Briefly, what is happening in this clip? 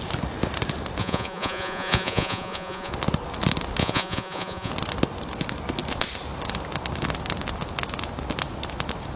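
Campfire crackling, with frequent small sharp pops and a couple of louder cracks.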